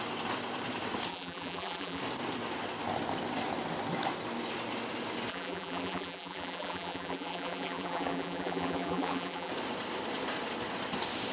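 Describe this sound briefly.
Tunkers sheet laminating machine running: a continuous loud mechanical clatter of rollers and feed.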